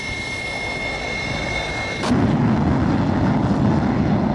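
Fighter jet engines at an airfield: first a steady, high turbine whine, then an abrupt switch about one and a half seconds in to a louder, low jet roar as a twin-engine Sukhoi fighter takes off.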